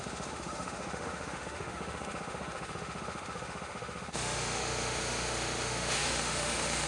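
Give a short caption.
Gasoline engine of a Hud-Son Hunter portable bandsaw mill running steadily.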